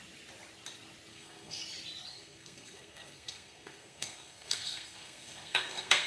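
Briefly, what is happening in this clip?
Metal spoon tapping and clinking against a container and a frying pan.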